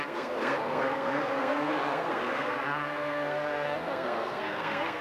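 Several racing ATV engines running and revving, their pitch rising and falling as the quads race around the track.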